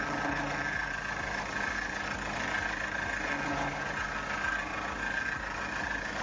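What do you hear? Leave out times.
Milling machine running with its face mill cutting across a metal workpiece, a steady machine hum.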